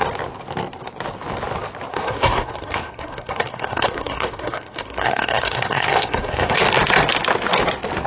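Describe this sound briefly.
Collectible figure's box and packaging being handled and opened close to the microphone.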